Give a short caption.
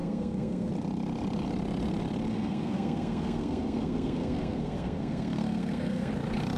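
Racing go-kart engine running at speed, heard from the kart's own onboard camera, its pitch rising and falling as it accelerates and lifts through the corners.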